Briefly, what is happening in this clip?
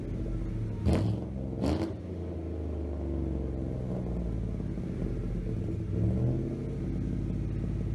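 A 5.3 L Gen V small-block Chevy V8 (L83), running with its catalytic converters and muffler removed, idles and is blipped with about fifteen short sharp revs. It is being revved after the intake valve cleaner has soaked, to burn off the loosened carbon.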